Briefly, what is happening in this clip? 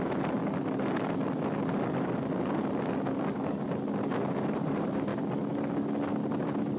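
Outboard motor of a coaching launch running at a steady cruise, a low even hum, under heavy wind noise buffeting the microphone.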